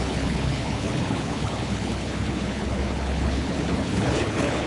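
Water pouring and splashing steadily in a small decorative wall fountain, heard as a continuous hiss, with a low rumble that stops about three seconds in.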